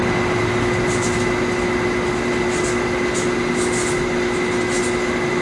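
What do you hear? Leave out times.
Pen scratching on paper in short, irregular strokes as a signature is written, faint over a steady machine hum with a few held tones.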